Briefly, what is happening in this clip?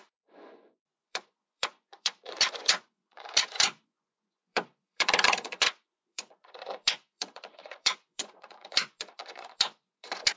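Small magnetic balls clicking and snapping together, in irregular sharp clicks and short runs of rapid clatter as clusters of balls meet and roll against each other.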